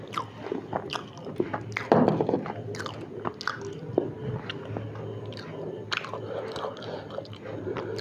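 Close-up chewing of a singara, the Bengali fried pastry with spiced potato filling: repeated crisp crunches and wet mouth clicks, with the loudest crunch about two seconds in.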